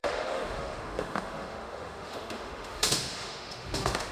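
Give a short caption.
Skateboard wheels rolling on a smooth concrete floor, broken by repeated sharp clacks of the board hitting the ground. They echo in a large indoor skate park hall.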